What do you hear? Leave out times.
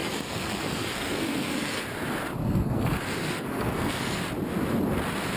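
Loud, steady rush of freefall wind blasting over the skydiver's own camera microphone, with a few brief gusty swells.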